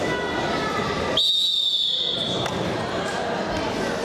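Referee's whistle blown once, a loud steady high note about a second long, starting the wrestling bout over the chatter of a crowd in a sports hall.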